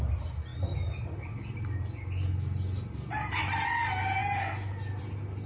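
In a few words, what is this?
rooster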